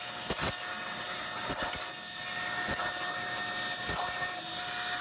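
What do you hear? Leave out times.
Kjellberg SmartFocus 200 plasma torch cutting steel plate.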